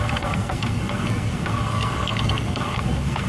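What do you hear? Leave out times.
Scattered light clicks and taps from hands handling boiled eggs and leaves, over a faint steady drone.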